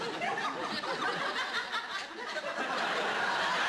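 Studio audience laughing, a dense crowd laugh that holds steady.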